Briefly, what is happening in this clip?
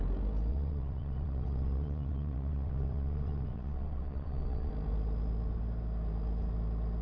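Cat 140H motor grader's diesel engine running under load, its note rising and falling a few times as the load changes. A thin high whine drifts up and down in pitch above it.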